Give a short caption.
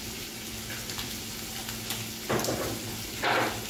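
Butter melting and sizzling in a pot on the stove, over a steady low hum.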